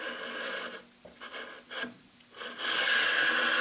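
Wooden clock case rubbing and scraping against a spindle sander's sanding sleeve and table as it is worked around the notch, in uneven strokes with the longest one near the end.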